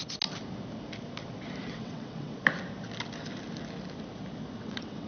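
Wire brush scrubbing rust off a steel cleaver blade in quick strokes, stopping about half a second in. After that only faint scattered ticks, with one sharper click near the middle.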